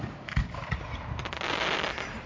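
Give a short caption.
Aerial firework shells bursting: a string of sharp bangs.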